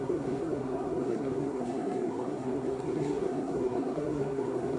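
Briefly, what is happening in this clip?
Beko WDC7523002W washer-dryer running its drying cycle, a steady hum of the motor and fan as the drum tumbles the load.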